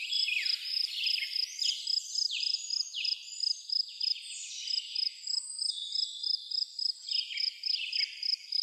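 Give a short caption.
Crickets chirping: one steady, fast-pulsing high chirp runs throughout, with other high insect trills rising and falling over it.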